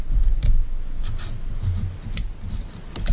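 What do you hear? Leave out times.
Piston ring pliers and a piston ring on a Mercury outboard piston, working the ring in its groove: a scattered series of sharp metallic clicks over low handling knocks. The ring is still sticking in its groove even after the carbon was cleaned out, so it needs replacing.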